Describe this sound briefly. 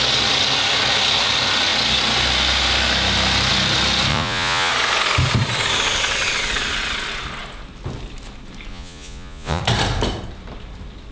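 Angle grinder fitted with a toothed scabbling wheel, stripping old paint off a narrowboat's steel side with a steady high whine and grinding.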